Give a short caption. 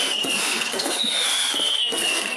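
Fireworks display: a dense, continuous run of bangs and crackles.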